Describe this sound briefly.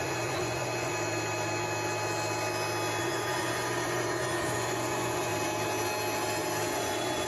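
Creality 3D printer running mid-print.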